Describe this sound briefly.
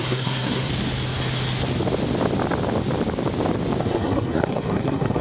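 Tow boat's engine running at a steady pitch, with wind buffeting the microphone and water rushing in the boat's wake.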